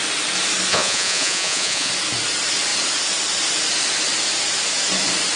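A steady hiss with a few soft knocks as a wooden bowl blank and a bar clamp are handled on a rubber-matted workbench, the sharpest knock about half a second in.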